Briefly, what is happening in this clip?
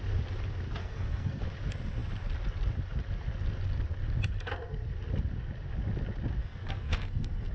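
Wind buffeting the microphone of a camera riding on a mountain bike, over the rumble of knobby tyres on a dirt road.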